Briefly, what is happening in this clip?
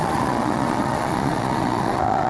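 Class 165 Turbo diesel multiple unit running past and pulling away, its diesel engine drone fading as it goes. After an abrupt change, a Class 43 High Speed Train runs through at speed, engine and wheel-on-rail noise building and staying loud.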